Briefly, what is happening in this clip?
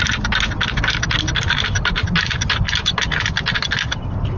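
Rapid metallic clicking of a combination wrench working the nut of a case splitter fitted in an air-cooled VW engine case.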